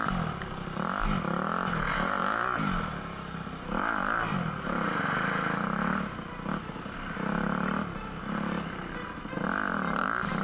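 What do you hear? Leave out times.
Off-road dirt bike engine revving up and down over and over under riding, its pitch rising and falling with the throttle, with louder surges now and then.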